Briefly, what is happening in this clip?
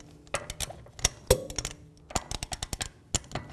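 Click-type torque wrench on wheel lug bolts being rechecked at 90 foot-pounds.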